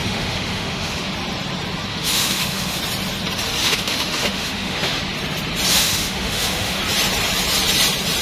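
Thin plastic bag crinkling and rustling in irregular spells, worst from about five and a half seconds in, over a steady background hiss and low hum.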